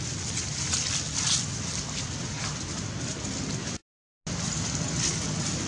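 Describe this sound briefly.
Wind buffeting the microphone as a steady rumble, with faint crackles of dry leaves under the monkeys' feet.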